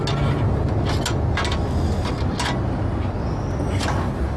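About five sharp metallic clicks, irregularly spaced, as a hand tool works a bolt on a solar panel's aluminium mounting rail and junction box bracket, over a steady low rumble.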